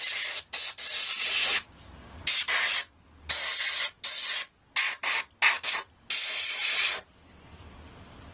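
Airbrush blowing short, repeated blasts of high-pressure air to knock loose weathering pigment off a model's wheel and hub. About a dozen hisses, from a split second to about a second each, with brief gaps between them; they stop near the end.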